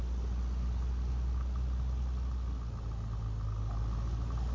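Cessna 182's piston engine and propeller, a steady low drone heard from inside the cabin as the plane rolls along the ground, the engine note shifting slightly about two and a half seconds in.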